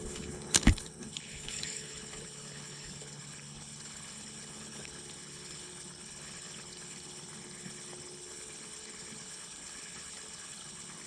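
Spinning reel cranked steadily as the lure is retrieved, with a sharp click about a second in and two softer clicks just after. A faint, steady, high drone of insects runs underneath.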